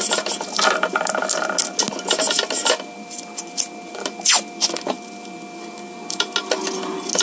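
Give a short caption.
Green painter's tape being pulled off its roll, torn and smoothed down onto a 3D printer's aluminium bed: scratchy peeling and rubbing with scattered sharp clicks and taps.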